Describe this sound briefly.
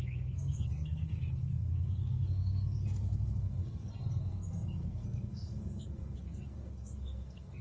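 A car passing slowly close by.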